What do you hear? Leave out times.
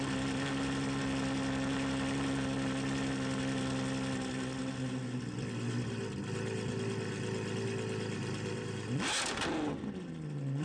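Ferrari 812 Superfast's naturally aspirated 6.5-litre V12 through a Novitec exhaust, idling high and steady after a cold start.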